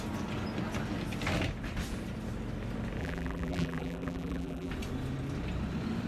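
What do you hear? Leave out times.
Inside the cabin of a 1999 NABI 40-LFW transit bus, its Detroit Diesel Series 50 engine drones steadily under road noise.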